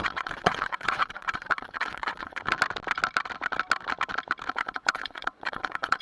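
Continuous irregular rattling and rubbing from a camera being jolted against a runner's body and clothing while running with a fire hose.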